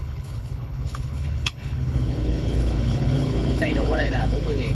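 A motorbike engine running close by, growing louder about halfway through. A sharp click comes just before it swells, and voices talk over it near the end.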